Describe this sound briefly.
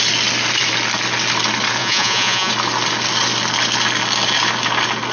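An egg frying in oil in a small nonstick frying pan, sizzling steadily.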